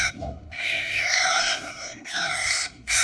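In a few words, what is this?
otter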